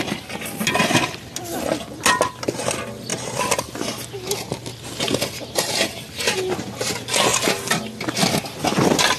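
A steel shovel chopping and scraping into dry, stony ground: irregular strikes, roughly one every second or so.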